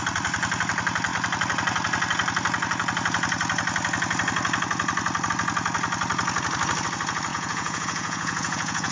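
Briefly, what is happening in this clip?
Quick G600 two-wheel hand tractor's single-cylinder diesel engine running steadily with a rapid, even chug while the tractor works through flooded paddy mud.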